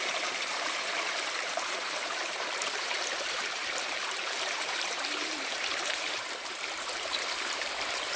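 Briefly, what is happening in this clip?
Stream water running over rocks: a steady rushing and trickling that holds even throughout.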